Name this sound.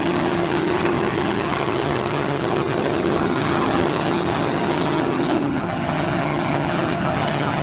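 race cars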